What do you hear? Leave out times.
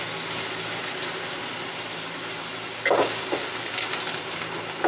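Ginger and onion sizzling in hot oil in an aluminium pot, with a wooden spatula stirring them and knocking against the pot frequently and irregularly.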